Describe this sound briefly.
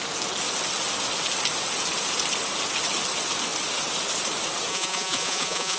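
Heavy rain falling steadily on the car, heard from inside the cabin: an even, dense hiss of drops striking the windscreen and body.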